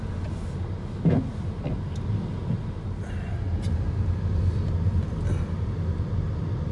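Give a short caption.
Road noise heard inside a moving car's cabin: a steady low rumble of tyres and engine.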